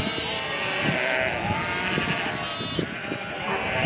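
A large flock of sheep bleating as a dog drives them, many calls overlapping with no break.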